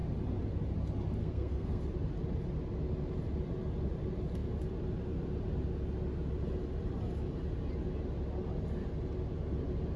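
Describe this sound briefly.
Ride on a 2000-series DC Circulator bus heard from on board.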